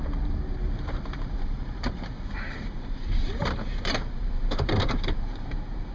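Low steady outdoor rumble of wind on the microphone and distant road traffic, with a few brief clicks and knocks scattered through it.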